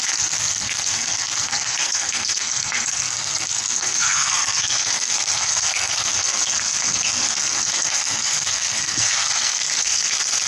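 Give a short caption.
Flour-dredged sardines shallow-frying in hot oil in a pan.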